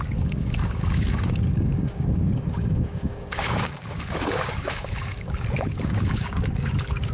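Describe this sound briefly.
Splashing in shallow water as a hooked fish thrashes at the surface and is hauled in to the bank by hand.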